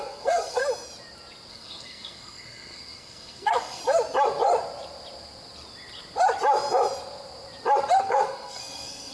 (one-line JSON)
{"title": "水上, 桃米里埔里鎮 - Dogs barking and birds sound", "date": "2016-04-21 06:07:00", "description": "Dogs barking and birds sound\nZoom H2n MS+XY", "latitude": "23.94", "longitude": "120.92", "altitude": "564", "timezone": "Asia/Taipei"}